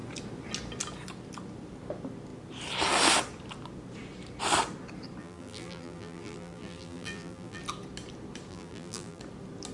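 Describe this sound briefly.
Close-up eating of instant black bean noodles.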